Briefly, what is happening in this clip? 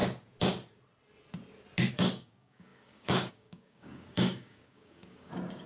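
About eight sharp metal-on-metal knocks at irregular intervals: a steel rod being struck against a bearing inside a Bajaj CT 100 magneto-side engine cover to drive the bearing out.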